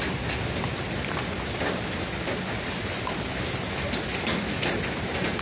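Dogs and kittens eating dry kibble off a concrete floor: many small, irregular crunches and clicks over a steady hiss.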